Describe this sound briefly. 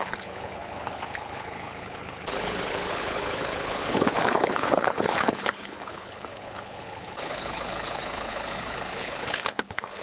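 Car engine running at idle while its tyre rolls over plastic toys, with several bursts of sharp cracking and snapping as the plastic breaks.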